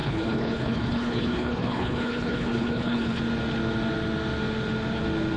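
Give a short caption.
Engine and road noise inside a moving vehicle's cabin, a steady hum under a constant rumble.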